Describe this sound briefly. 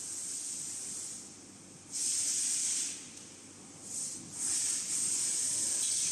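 Napkin paper packing machine running with a loud, high hiss over a low hum; the hiss drops out briefly a few times.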